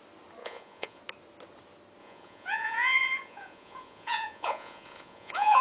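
Baby squealing: three high-pitched calls that bend up and down in pitch, the last, about five and a half seconds in, the loudest. A few sharp clicks come before them.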